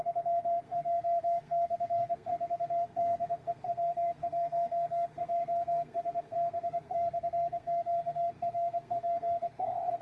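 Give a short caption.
Morse code (CW) from a home-built SW20 20-metre transceiver: a single steady tone keyed on and off in dits and dahs, with short gaps between characters.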